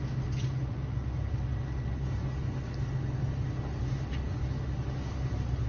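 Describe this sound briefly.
Steady low rumble of street-stall background noise, with a few faint light clicks.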